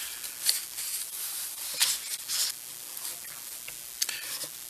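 A handful of faint, brief rustles and clicks over quiet room tone, as of something being handled close to the microphone.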